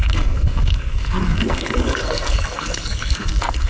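Water sloshing and splashing in irregular short splashes, over a steady low rumble of wind on the microphone.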